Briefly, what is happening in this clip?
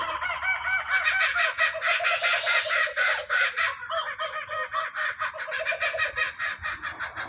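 Laughing kookaburras calling in chorus: a fast run of repeated laughing notes that rise and fall.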